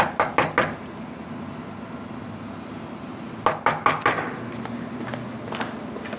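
Knocking on a door: a quick set of four knocks, then after about three seconds a second set of four.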